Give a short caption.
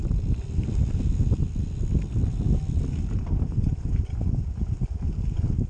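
Canyon Grail gravel bike riding over a leaf-covered dirt trail: a steady rumble of wind buffeting the handlebar-mounted camera's microphone, mixed with tyre and trail noise.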